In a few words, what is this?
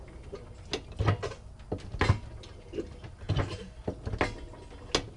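hand pump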